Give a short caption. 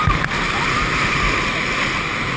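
Whitewater rapid rushing and splashing around a river raft.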